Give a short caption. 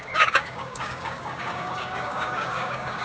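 Hen squawking and clucking while held and dunked in a barrel of liquid mite treatment, with the liquid splashing.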